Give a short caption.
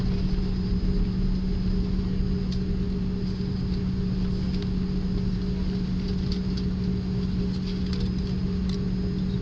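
Steady cabin noise inside an Airbus widebody airliner taxiing: a low rumble under a steady hum and a thin high whine from the jet engines at taxi power and the cabin air system, with a few faint ticks and rattles.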